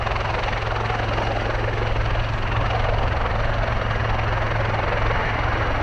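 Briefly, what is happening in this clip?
AgustaWestland AW159 Wildcat helicopter in a low hover: a steady rotor beat with the whine of its twin turboshaft engines and the rush of rotor downwash.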